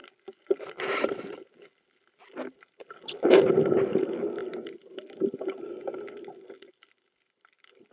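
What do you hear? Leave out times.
Underwater water noise picked up by a camera in its housing.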